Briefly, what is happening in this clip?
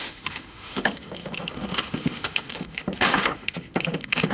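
Handling noises from a loosened fuel pump assembly being worked in its tank opening: irregular clicks, knocks and short scrapes of the metal flange, steel fuel lines and hoses.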